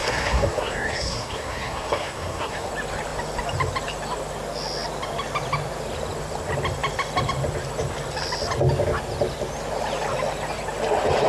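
An African elephant splashing mud and water over itself in a mud bath, the loudest splash about eleven seconds in, with a sharp knock shortly before. Birds clucking and calling keep up throughout.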